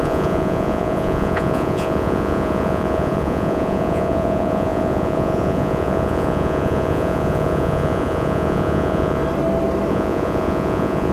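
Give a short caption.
Cat 304 mini excavator running steadily while digging, its diesel engine droning under a constant high whine.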